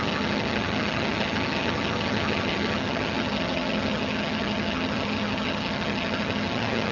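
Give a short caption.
An engine running at a steady speed.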